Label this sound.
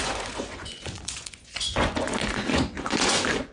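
slime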